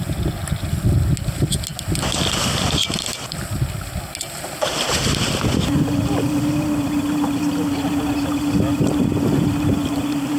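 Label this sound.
wind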